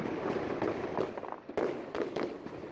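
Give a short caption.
Many New Year's fireworks and firecrackers going off at once: a continuous barrage of sharp bangs over a constant crackle of more distant ones.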